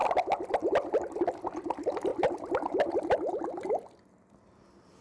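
Air blown through a drinking straw into a plastic jar of water, bubbling quickly and evenly, then stopping suddenly about three-quarters of the way through. The even bubbling is a slow, steady exhalation in a bubble-breathing exercise for loosening chest phlegm.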